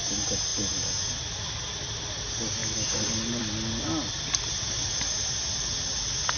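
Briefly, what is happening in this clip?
Insects buzzing: a constant high-pitched drone.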